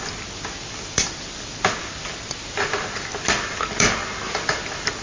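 Small, faint metallic clicks and ticks of needle-nose pliers gripping and working a thin bent retaining wire out of a slotted metal bracket, with four sharper clicks spread through among fainter ticks.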